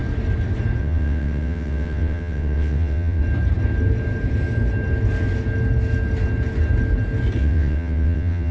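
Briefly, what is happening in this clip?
Freight train wagons rolling past, a steady low rumble that runs on without a break, with a continuous high-pitched tone over it.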